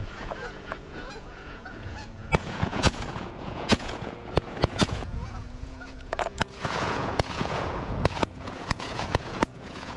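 A large flock of Canada geese honking as it lifts off a pond, many short calls overlapping in quick succession.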